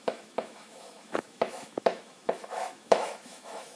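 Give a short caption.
Chalk writing on a chalkboard: an irregular string of sharp taps and short scratches as each figure and stroke is written.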